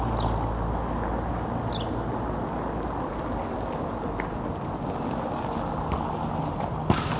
Moabit, Berlin, Germany - Football against the wire
Dad and son play intently without speaking.